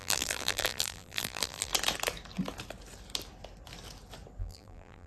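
Snack packaging crinkling and being torn open. The crackling is dense for about two seconds, then thins out, with a soft low knock a little before the end.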